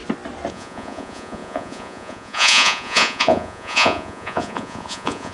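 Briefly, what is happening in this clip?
Steel bar clamps clinking and clanking as they are set over wooden cauls and screwed down on a freshly glued veneer panel. The sound comes in three short bursts of rapid metallic clicks.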